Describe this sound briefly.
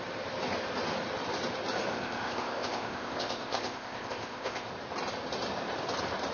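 Train of LHB passenger coaches of the 15274 Satyagrah Express rolling along the platform, its wheels clattering over the rail joints with many rapid clicks.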